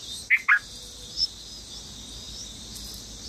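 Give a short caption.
Birds calling over a steady high-pitched insect drone.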